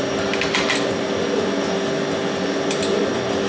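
A few light computer keyboard clicks: three close together just under a second in and another about three seconds in, over a steady low hum.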